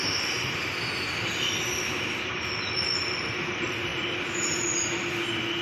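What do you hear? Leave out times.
Passenger train running, heard from aboard.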